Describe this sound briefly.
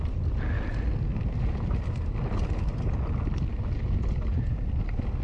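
Mountain bike being ridden over a loose dirt trail: a steady rumble of wind on the camera microphone and tyres rolling on the dirt, with scattered clicks and rattles from the bike.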